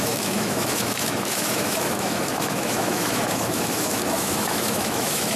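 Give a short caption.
Steady interior noise inside a JR Kyushu 305 series electric train car, a low hum with a few faint clicks and knocks.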